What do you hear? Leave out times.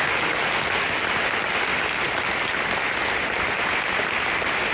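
Audience applauding steadily, many hands clapping at once in a dense, unbroken patter.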